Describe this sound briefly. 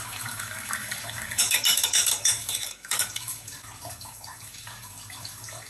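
Water poured into a tall drinking glass.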